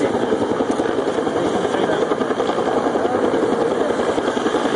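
Steady chatter of a crowd of onlookers, with a vehicle engine idling underneath.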